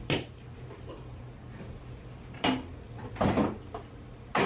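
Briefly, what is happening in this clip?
Household handling noise.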